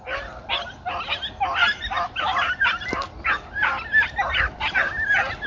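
A pack of beagles baying while running a rabbit on scent, many overlapping yelping calls several a second.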